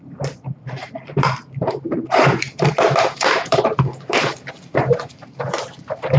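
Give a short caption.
Hockey card pack wrappers being torn open and crinkled by hand, with cards and cardboard handled: irregular bursts of crinkling and rustling, with a faint steady low hum underneath.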